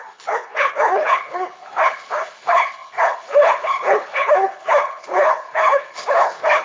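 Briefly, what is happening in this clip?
Several Catahoula cow dogs barking rapidly and without let-up, their barks overlapping.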